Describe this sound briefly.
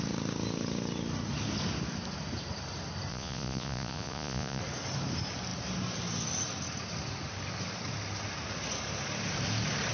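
Steady low rumble of vehicle engines and road noise in street traffic.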